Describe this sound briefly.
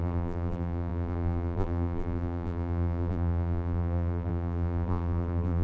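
Tennis ball hit by rackets and bouncing on a hard court during rallies: short sharp pops at irregular intervals over a steady low background rumble.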